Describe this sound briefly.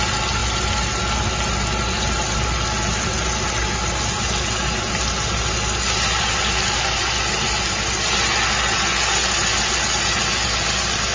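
Marinated boneless chicken pieces sizzling as they fry in hot oil in a cast-iron skillet.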